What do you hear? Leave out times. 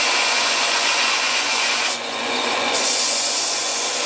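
Upright belt sander running, with the butt end and rubber recoil pad of a wooden rifle stock pressed against the moving abrasive belt: a steady, loud grinding hiss as pad and wood are sanded to shape.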